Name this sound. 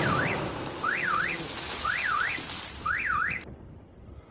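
firework shell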